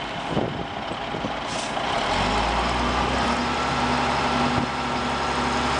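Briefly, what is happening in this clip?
Caterpillar 3306 six-cylinder diesel of a 1987 Cat D350CN articulated dump truck running.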